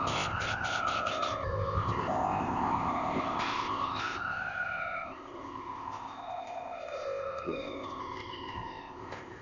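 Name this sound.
siren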